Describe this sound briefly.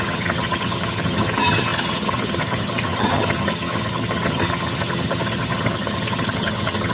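Bread sweets sizzling steadily as they deep-fry in hot oil and ghee in an aluminium kadai. A slotted spatula makes occasional short clicks against the pan as it turns them.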